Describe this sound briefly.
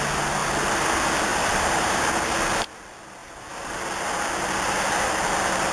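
Steady rush of highway traffic on Interstate 29, cars and trucks passing continuously.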